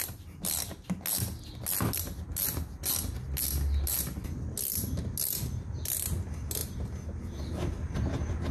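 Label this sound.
ratchet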